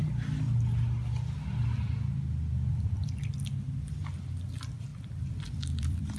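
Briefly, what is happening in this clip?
Hand kneading flour and warm water into dough in a bowl: wet squishing and crunching.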